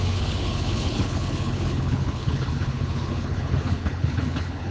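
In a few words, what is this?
train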